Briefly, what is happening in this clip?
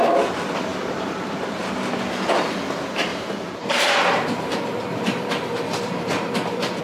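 Metal baking trays clattering and knocking.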